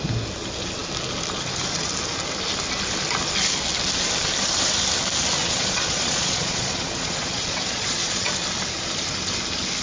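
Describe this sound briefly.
Sliced tomatoes and onions sizzling in hot oil in a kadai while a wooden spatula stirs them, with a few light knocks of the spatula against the pan.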